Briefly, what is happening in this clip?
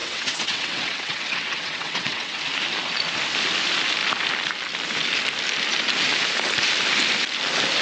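Loose scree crunching and sliding underfoot on a steep slope.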